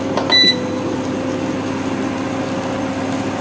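A portable induction cooktop beeps once, briefly, about half a second in, over its own steady low hum.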